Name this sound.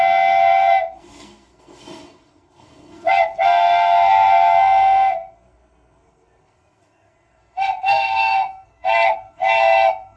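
horn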